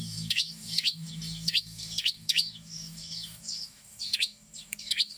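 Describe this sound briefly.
Bar-winged prinia calling.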